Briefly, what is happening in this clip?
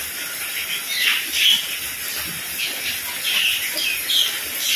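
Steady rain falling on paving and leaves, with birds chirping often over it.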